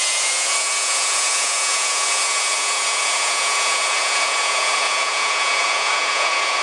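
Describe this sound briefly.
A steady mechanical whine over a hiss, like a motor running at constant speed. It starts abruptly.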